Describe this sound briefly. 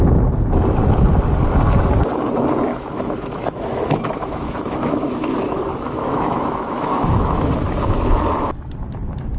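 Wind buffeting the camera microphone over the rattle and rolling noise of a mountain bike riding a dirt trail, with many small clicks and knocks from the bike.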